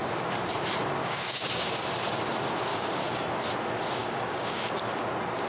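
Soft rubbing and brushing on thin onion-skin paper as the writing hand and sheet shift between characters, a few dry swishes with the loudest about one and a half seconds in, over a steady hiss.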